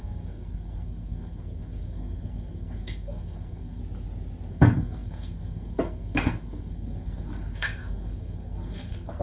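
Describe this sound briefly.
Eating by hand from a table covered in a plastic sheet: scattered small clicks and crinkles of fingers handling food and plastic, with a few louder short sounds, over a steady low hum.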